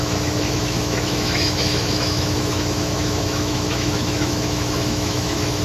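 Steady background hum with a constant low tone and a few faint ticks.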